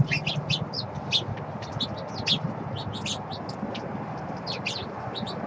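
Small songbirds chirping, many short high chirps in quick succession.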